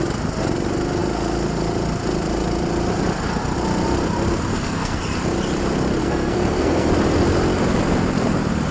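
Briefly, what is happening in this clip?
Small go-kart engine running hard under the driver, its note cutting back and picking up again over and over as the throttle is lifted and reapplied through the corners.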